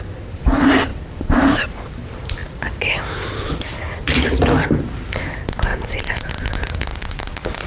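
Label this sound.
ASMR tapping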